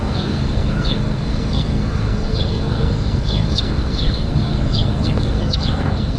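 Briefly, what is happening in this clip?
Small birds chirping, many short high chirps in quick irregular succession, over a faint steady low outdoor rumble.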